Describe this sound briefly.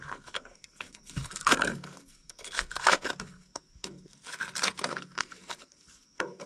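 Hand ratchet wrench clicking in repeated runs, with short pauses between them, as the bulldozer's hydraulic hose fittings are loosened for removal.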